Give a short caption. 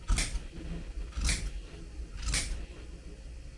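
Scissors snipping through the yarn pile of a tufted rug, carving and trimming the edges of the shapes.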